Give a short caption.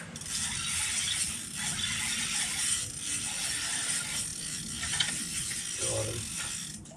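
Frostbite Diesel 1000 ice-fishing reel cranked steadily.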